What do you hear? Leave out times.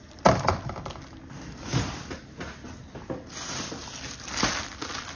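Leather shoes being handled and set on a display stand: crinkling of the paper stuffed inside them, with a few separate knocks as they are put down.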